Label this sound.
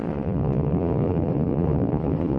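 diesel locomotive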